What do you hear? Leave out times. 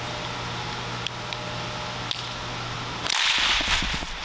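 Military smoke grenade being armed and thrown: two small clicks as the pin is worked.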